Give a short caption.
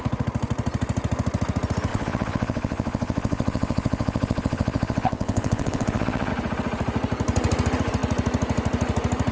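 Massey Ferguson 12 garden tractor's single-cylinder engine running with an even, steady beat.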